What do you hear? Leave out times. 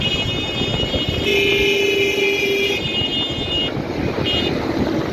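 Riding on a motorcycle through city traffic: steady engine and wind noise, with vehicle horns honking several times.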